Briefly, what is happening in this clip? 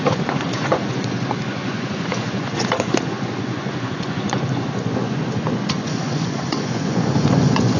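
Pot of lamb broth bubbling on a wood-fired barrel stove, with scattered metal clinks from the ladle and lid.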